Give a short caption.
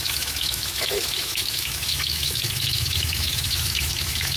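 A masala-coated fish going into hot oil in an aluminium pan.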